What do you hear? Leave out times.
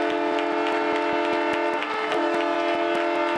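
Arena goal horn sounding a loud, steady chord of several tones.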